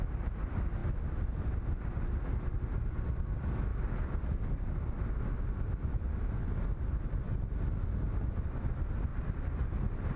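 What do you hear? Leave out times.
Motorcycle riding at a steady cruising speed: a constant wind rumble on the microphone, with the bike's engine and tyre noise running underneath.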